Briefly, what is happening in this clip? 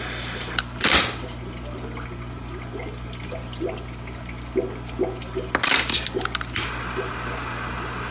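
Small butane torch hissing as it melts a trimmed paracord end.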